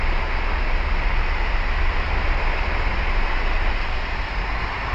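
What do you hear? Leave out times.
Ikarus C42B microlight's engine and propeller running steadily on final approach, mixed with a steady rush of wind and a deep rumble.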